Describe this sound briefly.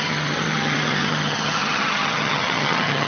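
Super stock pulling tractor's turbocharged engine running flat out under load as it drags a weight-transfer sled, a loud, dense engine and exhaust noise.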